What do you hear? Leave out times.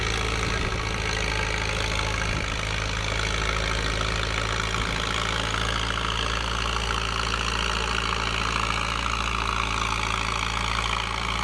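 Antique tractor engine idling steadily, an even low hum with no change in speed.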